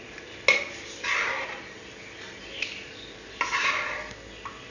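A metal spoon scooping soft cooked tomato from one steel pot into a steel grinder jar. A sharp clink of spoon on steel comes about two-thirds of a second in, followed by wet scraping. A second clink-and-scrape comes a little after three and a half seconds.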